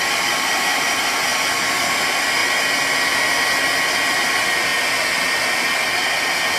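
Handheld hot-air dryer running steadily, a constant blowing hiss with a faint motor whine, drying a freshly applied first layer of ink on a fabric apron.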